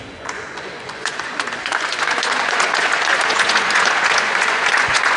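Arena crowd applauding, starting about half a second in and growing steadily louder and denser.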